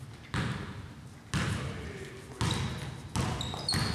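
Basketball being dribbled on a gym floor, a sharp echoing bounce about once a second, with a couple of short high sneaker squeaks near the end.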